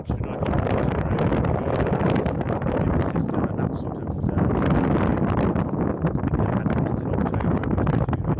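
Wind buffeting the microphone of a handheld camera, a loud, gusting rumble.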